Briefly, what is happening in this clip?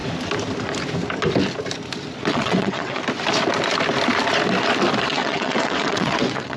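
A hauled collapsible mesh crab pot being handled over a small boat: a run of irregular clicks, knocks and rattles from its hoop frame and contents, over a steady noisy background.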